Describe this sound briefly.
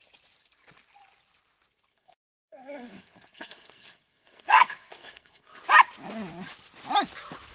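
Small dogs play-fighting.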